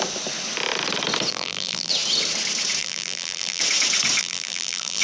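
Spinning reel cranked briefly, a burst of rapid fine clicking about half a second in, as the lure is dragged and then left to sit. Faint, evenly spaced ticking and a short bird chirp follow.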